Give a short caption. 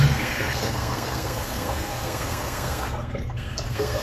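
Bathroom sink tap running with water splashing as a face is rinsed after shaving.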